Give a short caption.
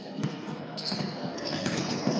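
Basketball game on a gym court: a ball bouncing and short high-pitched sneaker squeaks, with a few sharp knocks.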